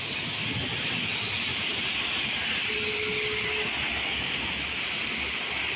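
Heavy rain falling with a steady hiss, and cars driving past on the flooded road, their tyres hissing through standing water, loudest about two and a half to three and a half seconds in as an SUV goes by. A short steady tone sounds for about a second around the same time.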